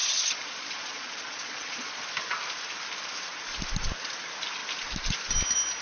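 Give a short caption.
Water running from an outdoor tap as fish are rinsed in a plastic basket.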